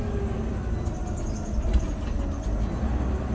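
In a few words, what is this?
bus engine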